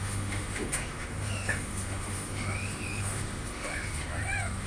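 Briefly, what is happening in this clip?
Newborn pug puppies squeaking and whimpering while they nurse.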